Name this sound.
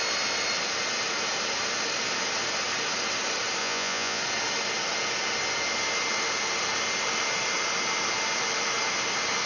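heat gun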